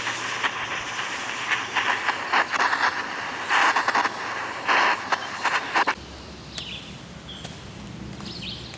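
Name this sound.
blowtorch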